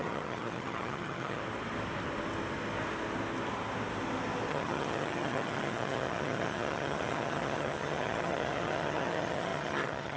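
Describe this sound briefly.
Wheeled excavator's diesel engine running steadily with a hum, while the towed trailer is tipped.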